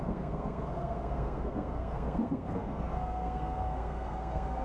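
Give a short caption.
Running sound of an Odakyu 1000 series electric train, car DeHa 1311, heard from inside the car: a steady rumble of wheels on rail with a thin motor whine that rises slowly in pitch as the train picks up speed. A few short knocks from the track.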